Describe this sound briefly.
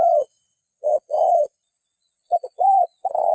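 Spotted dove (tekukur) cooing in repeated phrases of short, low, falling coos.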